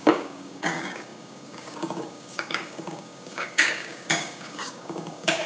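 Metal spoon stirring and scraping a thick, crumbly paste in a glass jar, clinking against the glass about twice half a second in uneven strokes.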